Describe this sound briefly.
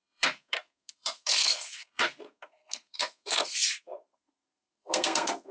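Small magnetic balls clicking and snapping together as they are pulled apart and pressed into rows, in irregular runs of rapid clicks with gaps between.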